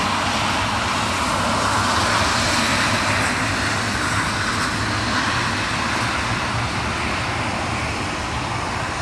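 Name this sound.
jet engine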